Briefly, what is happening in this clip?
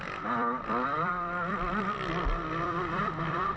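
KTM 150 SX single-cylinder two-stroke motocross engine racing at high revs, its pitch climbing and falling as the rider works the throttle and gears.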